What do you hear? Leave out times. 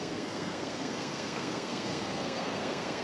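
Ocean surf breaking and washing up the beach.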